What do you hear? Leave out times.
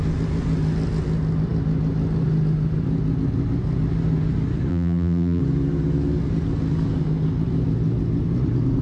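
Benelli TNT600i motorcycle's inline-four engine and exhaust running at a steady engine speed.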